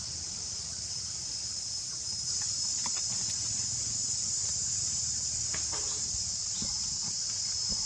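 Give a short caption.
Insects shrilling in a steady, high-pitched drone, with a few faint clicks and rustles.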